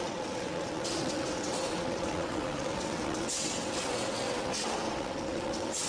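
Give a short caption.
Automatic can-sealing machine and conveyor of a corn canning line running steadily.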